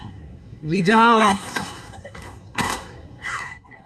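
A person's voice: a drawn-out exclamation about a second in that wavers in pitch, with shorter vocal sounds after it.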